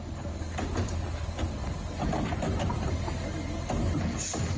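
Automated side-loader garbage truck's lift arm dumping a trash cart into the hopper: the cart knocks and clatters as it is shaken out and trash drops in, over the steady run of the truck's engine. A short hiss comes near the end as the arm brings the cart down.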